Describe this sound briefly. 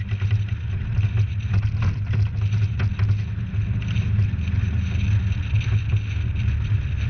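Suzuki Samurai 4x4 driving at road speed: a steady low engine drone with tyre and wind noise, muffled through the camera's sealed case.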